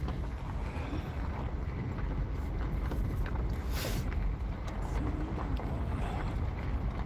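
Car rolling slowly over a gravel road, heard from inside the cabin: a steady low rumble of tyres and wind, with scattered small clicks of gravel and one short burst of noise about three and a half seconds in.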